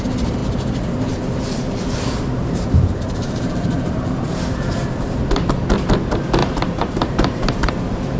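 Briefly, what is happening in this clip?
Steady low hum of kitchen machinery.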